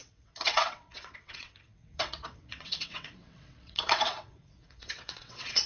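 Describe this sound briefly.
Small plastic toys dropped one after another into the bed of a wooden toy truck, clattering against the wood and against each other in a string of irregular knocks and rattles.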